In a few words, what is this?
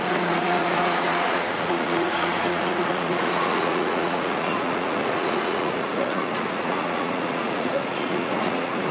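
passenger train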